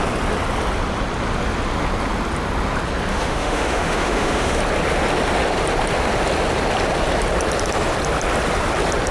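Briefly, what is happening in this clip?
Steady rush of river water flowing over a shallow rapid.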